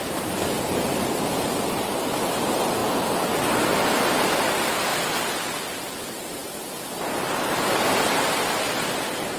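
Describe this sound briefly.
Small waves washing onto a sandy beach.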